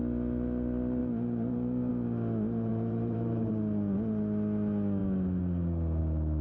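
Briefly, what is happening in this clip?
Single-seater race car engine at full throttle on a lap.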